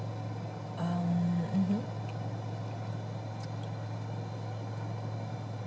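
Car engine idling, a steady low hum heard inside the closed cabin, with a short low pitched sound about half a second in.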